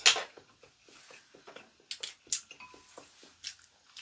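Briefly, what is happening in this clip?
Close-up table eating sounds: soup slurped from bowls in short noisy sips, with chopsticks and spoons clinking against ceramic bowls and plates, a few of the clinks sharp and loud.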